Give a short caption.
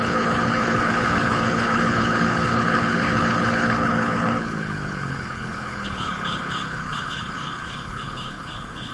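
Motorcycle engine under way, climbing in pitch as it accelerates, holding high revs.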